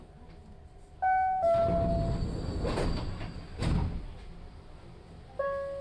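The Osaka Monorail car's door chime sounds two falling notes, then the sliding doors open with a loud rush of noise and two knocks. A single chime note rings near the end and fades. This is the train standing at its terminus with the doors opening.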